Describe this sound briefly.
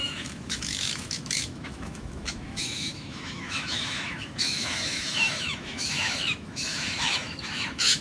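Birds squawking and calling in short, sharp bursts, over and over.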